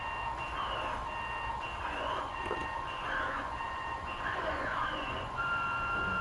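Delta 3D printer's stepper motors whining through a run of short moves as the effector probes points across the bed during auto-calibration. The tones switch pitch about every half second with short rising glides as each move starts, then settle into two steady tones near the end.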